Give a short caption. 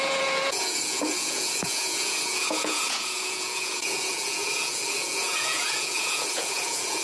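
Thickness planer running with a steady whine as a pine block feeds through.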